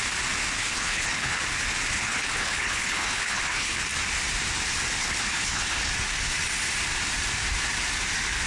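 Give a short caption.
Steady rain falling on wet paving and plants, mixed with fast-running runoff water in stone-lined channels.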